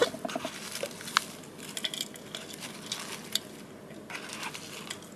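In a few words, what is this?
plastic bag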